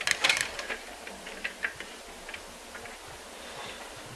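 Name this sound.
clicks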